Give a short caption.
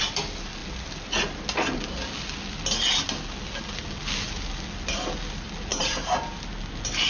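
Rice frying in a steel wok-style pan, sizzling steadily. A metal spatula scrapes and stirs against the pan in short, irregular strokes.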